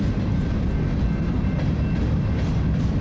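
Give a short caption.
Freight train of open hopper cars rolling steadily past: a continuous rumble and clickety-clack of steel wheels over the rail.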